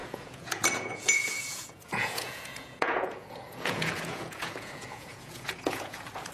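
Tableware clinking and knocking as people eat at a table: dishes, cutlery and glasses, with a short ringing clink about half a second in.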